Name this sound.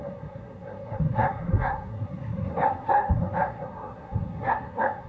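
dog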